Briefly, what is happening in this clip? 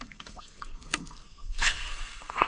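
Birds chirping and calling, with water sloshing around a kayak and a few sharp clicks.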